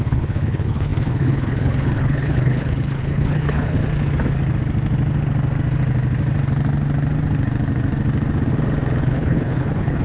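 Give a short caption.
ATV engine running at low, slightly varying speed as the quad crawls over a rough trail, with intermittent clattering.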